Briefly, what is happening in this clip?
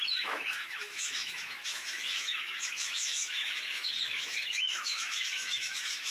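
A flock of caged budgerigars chattering and squawking: many short, high calls overlapping without pause.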